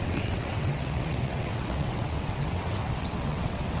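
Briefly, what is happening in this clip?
Steady outdoor background noise along a woodland path, with a few faint, short bird chirps scattered through it.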